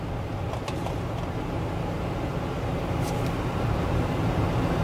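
Steady low road and engine rumble inside a moving car's cabin, growing gradually louder, with a couple of faint ticks.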